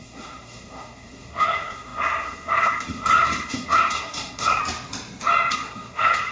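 A dog barking in a quick run of about ten short, high-pitched barks, beginning faintly and growing louder about a second in.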